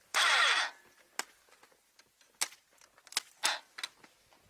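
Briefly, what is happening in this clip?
UTB 650 tractor's electric starter motor, jumped across its terminals with a screwdriver, cranking the cold four-cylinder diesel at −15 °C in four bursts: one brief.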